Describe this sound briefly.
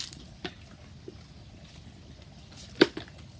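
A few sharp clicks and knocks over a low steady background.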